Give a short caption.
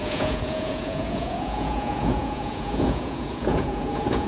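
Log flume ride machinery rumbling steadily in the dark, like a train.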